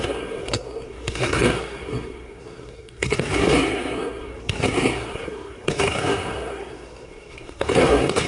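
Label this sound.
shotgun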